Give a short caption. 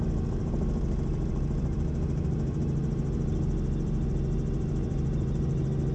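Helicopter in flight, heard from inside the cabin: a steady, loud drone of rotor and engine with several steady tones, unchanging throughout.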